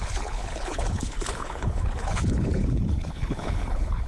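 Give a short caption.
Wind buffeting the microphone with a steady low rumble, over irregular splashing and slapping of choppy sea water against a kayak's hull.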